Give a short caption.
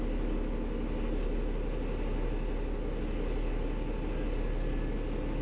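Cabin sound of a New Flyer D40LF diesel transit bus under way: its Cummins ISL diesel engine and drivetrain run steadily with road noise, and there are a few brief rattles.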